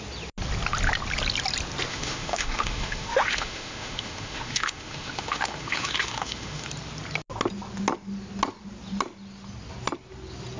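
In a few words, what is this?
water splashing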